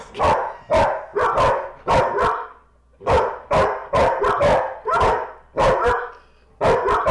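Dogs barking in a fast, loud run of sharp barks, about two a second, with two short breaks.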